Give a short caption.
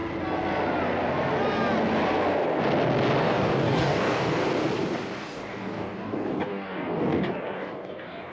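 Film battle soundtrack of an air raid: aircraft engines, explosions and gunfire, loud and continuous throughout.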